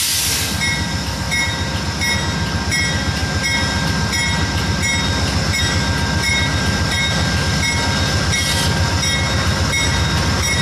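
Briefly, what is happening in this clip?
Amtrak GE P42DC locomotive's bell ringing steadily over its V16 diesel engine running, the engine growing louder as the locomotive passes slowly by.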